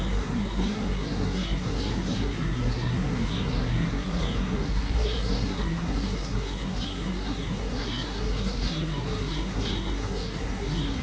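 A spoon mashing boiled mung beans in a pot, with short, high, irregular ticks a few times a second, over a steady low hum.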